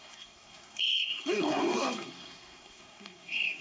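A short drill whistle blast about a second in, then a brief loud shout from many voices at once as a formation of soldiers answers the command. A second whistle blast comes near the end.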